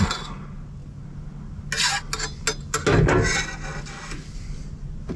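A few light clicks and clinks of a fork against a steel cooking pot, then a louder knock about three seconds in as the pot is set down on a metal table, and one more small click near the end.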